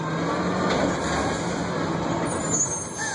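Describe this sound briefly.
Automated side-loader garbage truck with a Curbtender body working at the curb: the diesel engine and machinery run steadily.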